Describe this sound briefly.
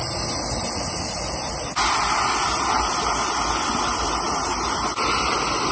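An airbrush spraying paint in on-off bursts with short breaks between.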